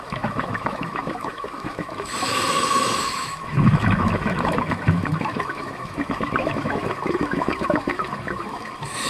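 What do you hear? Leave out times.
Scuba diver breathing through a regulator underwater.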